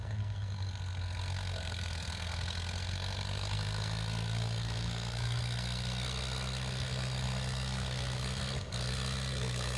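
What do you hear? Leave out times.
Vintage Oliver tractor engine running under load as it pulls a weight sled slowly down the track.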